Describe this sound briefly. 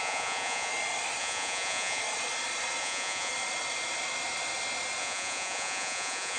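Small hair dryer running steadily, a rush of air with a thin high whine, held over wet acrylic paint to blow it across the canvas in a Dutch pour.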